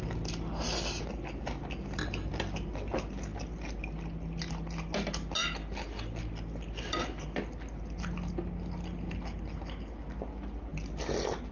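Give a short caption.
Close-miked eating: a metal fork clinking and scraping on a ceramic plate, and chewing and crunching of noodles and a cucumber slice, with scattered sharp clicks over a low steady hum.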